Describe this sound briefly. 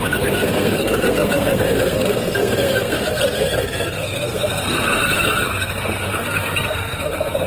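Electric drivetrain of an Axial Wraith RC rock crawler whining under load as it climbs, with its tyres scrabbling over dirt and rocks.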